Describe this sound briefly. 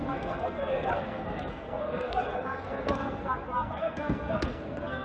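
Indistinct chatter from several players, with scattered sharp bounces of dodgeballs hitting the hard gym floor.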